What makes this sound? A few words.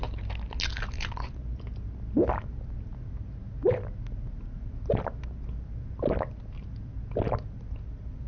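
drinking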